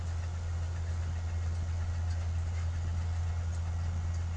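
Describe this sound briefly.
ROPA Tiger self-propelled sugar beet harvester running under load, a steady low engine drone.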